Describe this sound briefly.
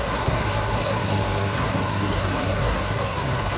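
A machine running steadily: an even drone with a low hum and several steady higher tones.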